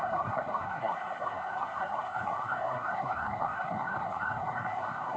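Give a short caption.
Fire-service siren.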